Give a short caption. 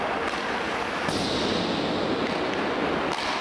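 Ice hockey training on the rink: skate blades scraping the ice and sharp cracks of sticks and puck.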